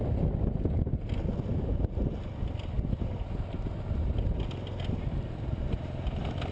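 Boda boda motorcycle taxi engine running steadily while riding a rough dirt road, heard from on the bike as a continuous low rumble mixed with wind on the microphone.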